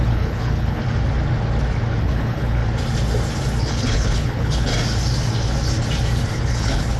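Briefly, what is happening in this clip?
Taro curry simmering and bubbling in a pot over a steady low hum.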